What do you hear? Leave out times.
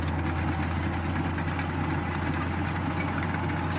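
Komatsu D85E crawler bulldozer's diesel engine running under load as the dozer pushes crushed stone, with the rock grinding and scraping under the blade and tracks. The engine note dips and picks up again a few times.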